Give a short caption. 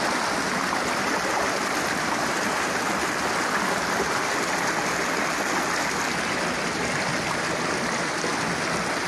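Small rocky brook rushing and splashing over stones.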